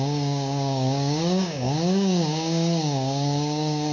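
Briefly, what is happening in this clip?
A chainsaw idles faintly with scattered clicks.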